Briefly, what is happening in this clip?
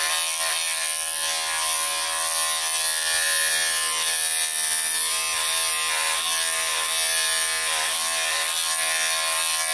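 Wahl cordless electric pet clippers running with a steady buzz as they shave off a longhaired Persian cat's coat.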